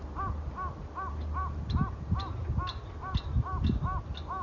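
A bird calling faintly in a rapid, even series of about a dozen short, identical notes, which stops just before the end.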